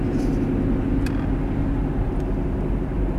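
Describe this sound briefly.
Steady in-cab road noise of a vehicle being driven: an even low engine and tyre rumble, with a couple of faint ticks.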